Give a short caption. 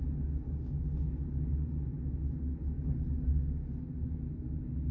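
Steady low rumble of a car driving at low speed, its engine and road noise heard from inside the cabin.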